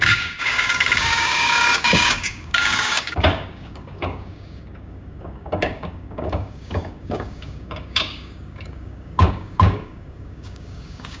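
A cordless drill runs in short spurts for a few seconds. Then come scattered metal clicks and clanks of a small part being set and clamped in a bench vise, with two sharper knocks near the end.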